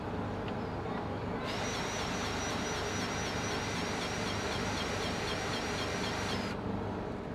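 Steam hissing from a steam locomotive. The hiss starts about two seconds in and cuts off sharply near the end, carrying a faint high wavering whine.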